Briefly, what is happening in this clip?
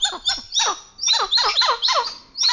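A titi monkey calling.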